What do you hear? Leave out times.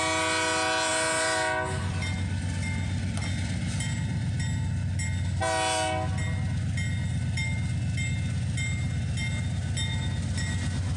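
BNSF diesel locomotives pulling a loaded rock train away from a standstill and up a grade, with a steady deep engine rumble. The lead unit's multi-chime air horn sounds the crossing signal.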